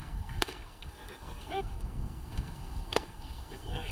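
A pitched baseball pops sharply into the catcher's mitt about half a second in, and a second sharp glove pop follows a little after three seconds, over low wind rumble on the microphone.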